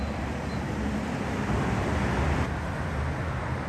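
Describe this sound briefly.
Highway traffic with heavy multi-axle dump trucks passing.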